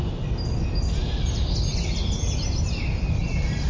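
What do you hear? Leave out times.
Several songbirds singing over a low steady rumble.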